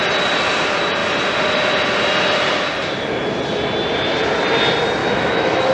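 Turbofan engines of a C-5 Galaxy transport running on the ground: a steady rushing noise with a steady high whine over it.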